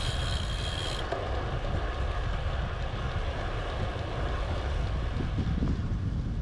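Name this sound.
wind noise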